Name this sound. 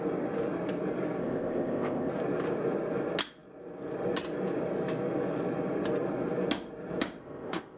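hammer on anvil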